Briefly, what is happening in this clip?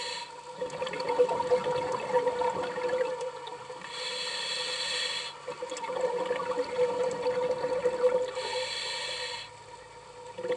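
Underwater sound of a scuba diver breathing through a regulator.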